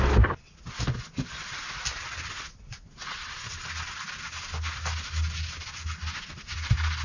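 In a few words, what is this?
drill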